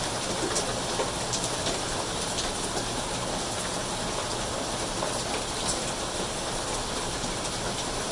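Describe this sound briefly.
Steady heavy rain falling on foliage and pavement, an even rushing hiss with scattered sharp taps of drops landing close by.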